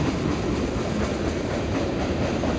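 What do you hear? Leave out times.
Freight train's tank cars and gondolas rolling past close by: a steady, loud noise of steel wheels running on the rails.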